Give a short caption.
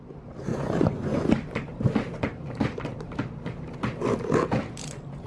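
A cardboard delivery box being torn open by hand.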